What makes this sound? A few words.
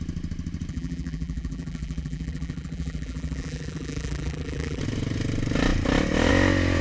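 ATV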